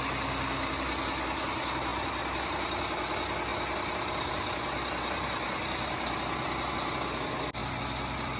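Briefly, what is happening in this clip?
Volvo Penta D12-450 marine diesel, a 12-litre inline six, running at a steady speed.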